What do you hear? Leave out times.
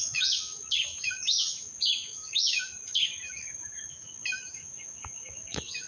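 Wild birds calling.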